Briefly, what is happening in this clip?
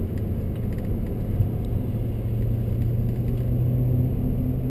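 A 2003 BMW M5's 4.9-litre V8 heard from inside the cabin while driving, over a steady rumble of road and tyre noise.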